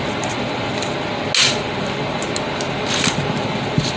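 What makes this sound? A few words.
toy packaging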